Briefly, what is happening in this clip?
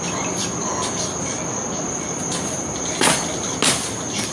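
Wooden pallet being broken apart by kicking and pulling: sharp cracks and knocks of wood in short clusters.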